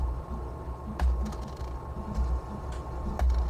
Sound effects > Objects / House appliances
A plastic cup picking up and setting down.